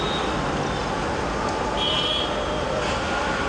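A steady engine rumble, with a brief high-pitched squeal about two seconds in.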